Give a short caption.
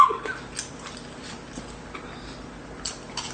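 Chewing and biting on fried snacks (samosa and batter-fried green chillies).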